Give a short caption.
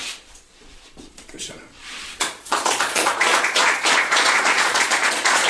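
Audience applauding. A few scattered claps come first.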